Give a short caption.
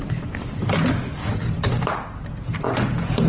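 A key being worked in a room door's lever-handle lock and the door being opened: a run of sharp metal clicks and rattles from the key and handle.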